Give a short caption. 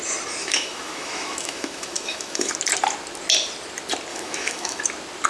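Close-miked mouth eating raw honeycomb and a spoonful of chili-flake sauce.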